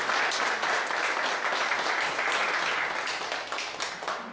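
A room full of people applauding, the dense clapping gradually dying down toward the end.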